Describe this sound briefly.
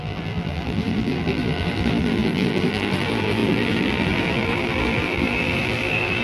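Tobu 10030-series electric train pulling out of the station and running across the level crossing close by, wheels rumbling and clattering over the rails.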